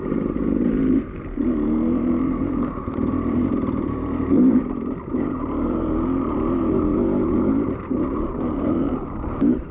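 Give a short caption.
Beta enduro motorcycle engine revving up and down as the rider works the throttle over rocks and up a wet stream bed, with many short throttle cuts between bursts of revs.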